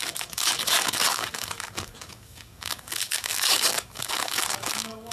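Plastic trading card wrapping crinkling and tearing in several separate bursts with short pauses between them, as a box or pack is opened by hand.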